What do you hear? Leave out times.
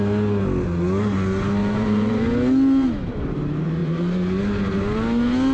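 Snowmobile engine running at speed on a snowy trail, near 5,900 rpm.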